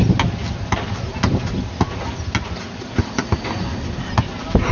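A ball bouncing and being struck during play: about ten sharp knocks, irregularly spaced, with voices murmuring at the start.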